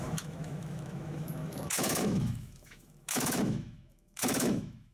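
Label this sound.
machine gun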